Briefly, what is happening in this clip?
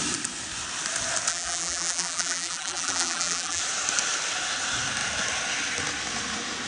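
TOMIX N-gauge model trains, models of the Meitetsu 8800 Panorama DX and KiHa 8200, running on TOMIX track: a continuous rolling noise of small wheels on the rails that swells and fades somewhat as they circulate.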